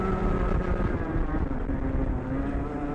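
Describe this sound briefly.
Rotax Mini Max 125cc two-stroke kart engine at racing speed, revs climbing on each straight and dropping sharply for the corners.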